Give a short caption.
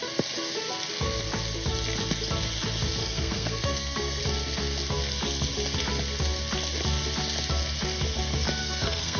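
Sliced red onions, garlic and fresh thyme sizzling steadily in olive oil in a frying pan over high heat, sautéing.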